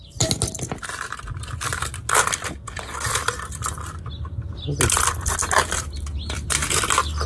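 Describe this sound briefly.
Hammer blows smashing the black plastic receiver of an X10 wireless camera kit on concrete.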